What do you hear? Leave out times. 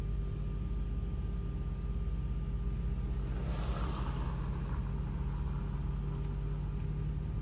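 Car engine and road rumble heard from inside the cabin while driving.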